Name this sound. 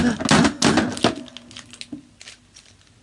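action figures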